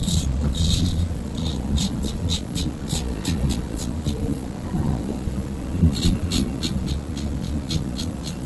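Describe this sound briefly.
Schick L injector razor scraping through lathered stubble, faint, in quick runs of short, crisp strokes with brief pauses between them.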